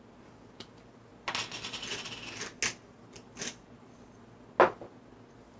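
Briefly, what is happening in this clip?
A metal utensil clinking and scraping against a dish while food is prepared: about eight sharp, separate clinks.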